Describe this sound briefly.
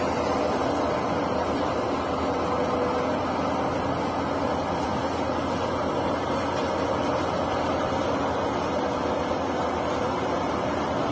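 Tractor-driven Santosh soybean thresher (haler) running steadily as soybean plants are forked into its hopper: a dense, even mechanical din of the threshing drum and the tractor engine.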